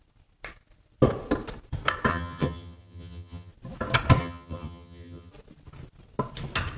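Aluminium transmission case half being lowered over the gear shafts and worked into place on the gearbox: a run of metal knocks and clatters. The loudest come about a second in and near the middle, with more near the end.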